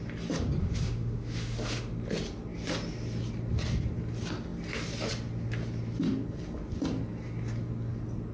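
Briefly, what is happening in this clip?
A spoon and fingers stirring flour, yogurt and oil through chopped onion and herbs in a plastic bowl: irregular soft scraping and rustling strokes, with two sharper clicks late on. A steady low hum runs underneath.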